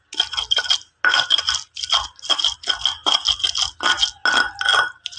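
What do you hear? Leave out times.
Stone pestle (ulekan) grinding fried chilli sambal in a stone mortar (cobek): rapid, repeated strokes of stone on stone through oily paste.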